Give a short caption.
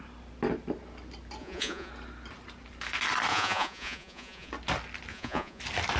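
Repeated light clinks against a glass mug as grapefruit-honey black tea concentrate is mixed into strongly brewed Earl Grey.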